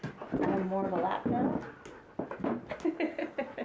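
A young child's voice: wordless vocal sounds, then breathy laughter in short quick bursts near the end.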